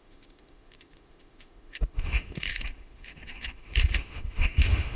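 Splashing and knocking as a landed seatrout flops in a rubber-mesh landing net held in shallow water, with light clinks of the net frame and tackle. The sharpest knocks come about four and five seconds in.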